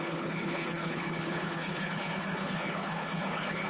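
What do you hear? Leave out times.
A forklift running steadily.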